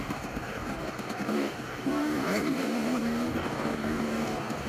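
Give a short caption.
Dirt bike engine running at a steady pitch.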